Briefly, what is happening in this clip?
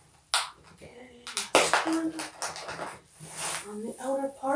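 Irregular rustling and crinkling of plastic with sharp clicks and knocks, in bursts separated by short pauses, as a plastic plant pot and cucumber seedling are handled.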